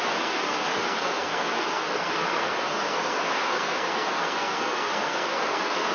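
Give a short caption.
Steady rush of a rocky mountain river flowing over boulders and small rapids, with a few faint clicks.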